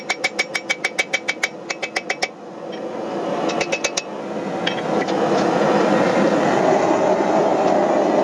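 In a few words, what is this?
hammer and anvil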